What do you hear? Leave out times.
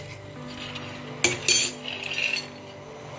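Steel spoon stirring rock salt into hot water in a stainless steel pot, scraping against the pot's bottom and sides in several short bouts, with a couple of sharp clinks, as the salt dissolves.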